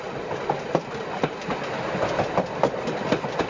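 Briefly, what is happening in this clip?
Wheels of a narrow-gauge goods wagon rolling downhill on the rails, heard close up from beneath the wagon: a steady rumble with rapid, irregular clicks and knocks from wheels and rail joints.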